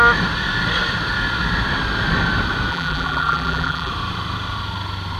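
Kawasaki Ninja 300 parallel-twin engine running under riding wind noise, its pitch falling slowly and its level dropping as the bike slows. The low rumble fades away near the end.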